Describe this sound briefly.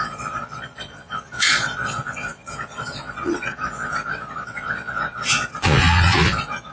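Sliced vegetables dropped into a large pot of simmering pakbet.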